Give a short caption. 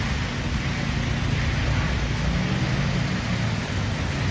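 Engines of a slow procession of pickup trucks and rescue vans rolling past at walking pace: a steady low rumble.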